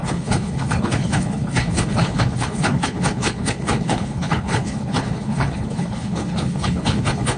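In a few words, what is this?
power hammer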